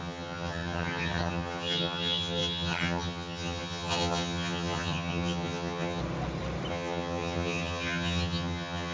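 Ducklings peeping, short high cheeps scattered throughout, with one longer call about one and a half to two and a half seconds in, while they paddle in a tub of water.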